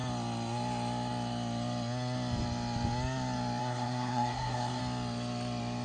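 Takyo TK3P earth auger's single-cylinder two-stroke engine running steadily under load as its bit drills into the soil, with a brief knock about two seconds in.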